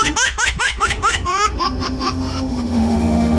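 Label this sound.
motorcycle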